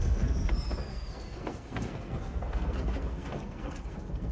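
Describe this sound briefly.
Airliner cabin noise in turbulence: a deep, steady rumble that starts abruptly.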